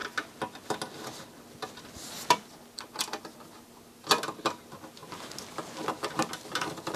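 Screwdriver turning a long screw into the CD player's thin metal chassis, with irregular small clicks and scrapes of metal on metal. The sharpest clicks come about two and four seconds in.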